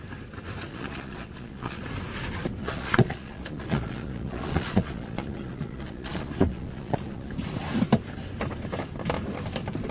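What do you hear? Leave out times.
Strong gusty wind buffeting a parked car, heard from inside the cabin, with frequent knocks and rattles.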